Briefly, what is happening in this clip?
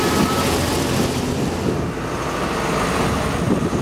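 Vintage fire engines driving past one after another, their engines running.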